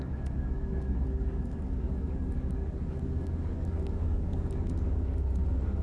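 Steady low engine drone with scattered faint clicks and crackles.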